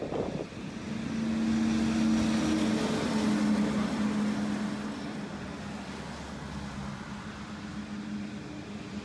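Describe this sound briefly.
Heavy diesel trucks passing close by with engines rumbling, and short truck horn blasts.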